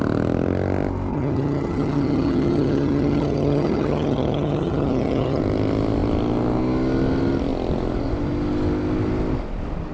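Kawasaki Z125's small single-cylinder engine accelerating hard through the gears from a stop. The revs climb, drop at a shift about a second in, climb again and step down once more later on.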